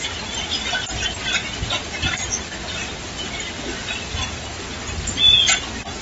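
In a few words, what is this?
rain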